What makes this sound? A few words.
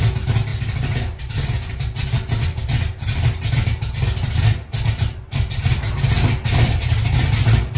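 car engine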